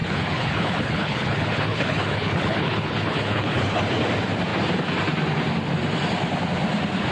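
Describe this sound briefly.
Freight train passing close by.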